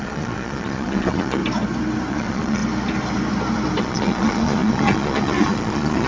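Komatsu PC78US mini excavator's diesel engine running steadily as the machine moves on its tracks, with scattered light clicks and clanks over the engine hum.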